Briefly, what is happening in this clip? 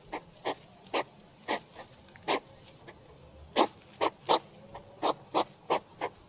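A hedgehog crying.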